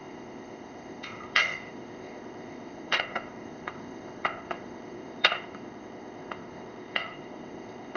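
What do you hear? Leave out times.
Small metal carburetor parts, screws and a screwdriver being handled and set down on a sheet-metal worktop: scattered sharp clicks and clinks, about twenty in all.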